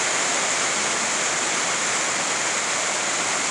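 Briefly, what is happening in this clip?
Steady rainfall, an even hiss with no single drops or other sounds standing out.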